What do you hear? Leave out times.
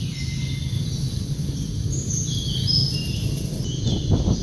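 Outdoor ambience: a steady low rumble with scattered short, high chirps and calls.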